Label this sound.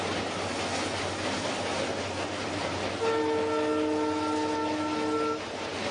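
train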